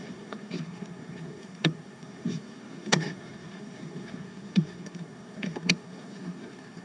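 Aluminium pedal cover being handled and worked onto a car's clutch pedal: faint rubbing with four sharp clicks and taps, the loudest about three seconds in.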